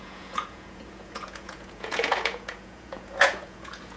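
A person chewing a mouthful of gummy vitamins: a few scattered short clicks from the mouth, the loudest about three and a half seconds in.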